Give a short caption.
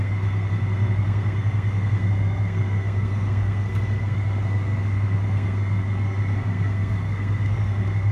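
Steady machine hum, low and unchanging.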